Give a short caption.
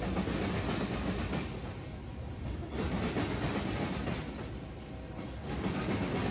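Freight train cars rolling past with steel wheels clattering on the rails.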